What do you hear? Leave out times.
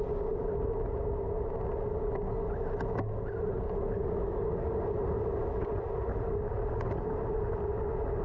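Steady rush of wind over the microphone mixed with tyre noise from a road bike descending fast on asphalt, carrying a constant mid-pitched hum.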